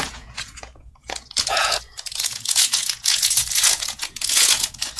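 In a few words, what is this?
card pack wrapper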